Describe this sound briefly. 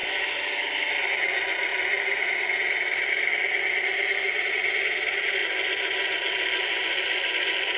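Small electric motors and gearboxes of a radio-controlled scale-model Cat 966 wheel loader whirring and rattling as it drives and works its bucket, the pitch rising and falling with the load.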